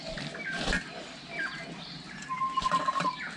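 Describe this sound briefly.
Tui calling: a scatter of short whistled notes, chirps and sharp clicks.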